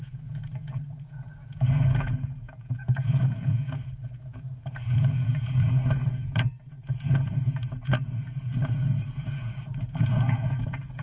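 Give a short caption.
Schooner under way, heard from a camera high on the fore gaff.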